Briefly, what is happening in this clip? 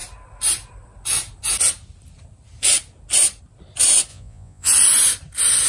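Aerosol can of rubber sealant spray hissing in a series of short squirts.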